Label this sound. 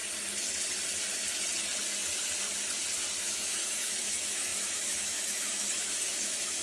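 running water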